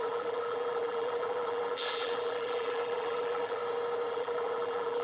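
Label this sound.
model locomotive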